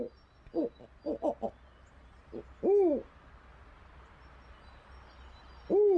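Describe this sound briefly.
Snowy owl calls: single short hoots, each rising and falling in pitch, repeated at uneven intervals.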